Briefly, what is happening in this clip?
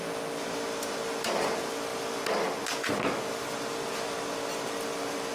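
A steady machine hum, with a few sharp knocks of hard objects striking.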